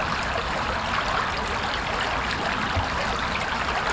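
Small brook babbling steadily over stones.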